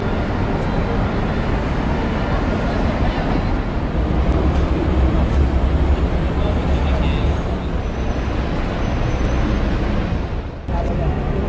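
Busy street ambience of an open-air market: a crowd murmuring and traffic running, with a low rumble that swells in the middle. The sound dips briefly about ten and a half seconds in.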